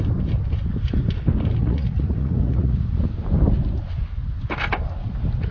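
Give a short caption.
Wind buffeting the microphone in an uneven low rumble.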